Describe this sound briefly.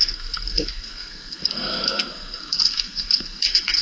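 Underwater ambient sound recorded by a diving camera: scattered, irregular faint clicks and crackling over a low hiss, with no bubble noise from the closed-circuit rebreathers.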